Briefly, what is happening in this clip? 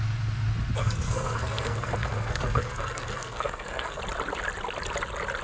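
Water gushing and splashing from the outlet of a submersible pump as it drains a pondless-waterfall reservoir onto soil, over the pump's steady low hum.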